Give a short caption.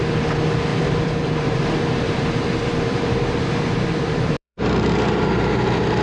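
Steady drone of a motor yacht's engines heard from aboard while cruising.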